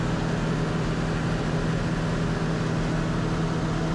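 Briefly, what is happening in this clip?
Farm tractor's diesel engine running steadily, heard from inside the cab.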